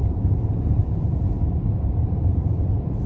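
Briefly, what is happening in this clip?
Steady low rumble of a moving car, its engine and tyres on the road, heard from inside the cabin while it drives at speed.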